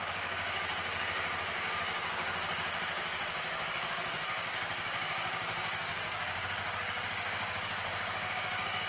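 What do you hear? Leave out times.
Honda Rebel 300's single-cylinder four-stroke engine idling steadily, just after being started.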